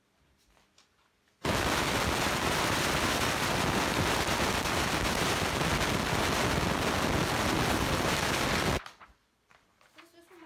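Loud, steady crackling hiss that starts abruptly about one and a half seconds in and cuts off suddenly near the end, with one sharp crack about halfway through.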